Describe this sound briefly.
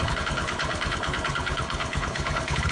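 Honda Verza's air-cooled single-cylinder engine running with a rough, rattling knock.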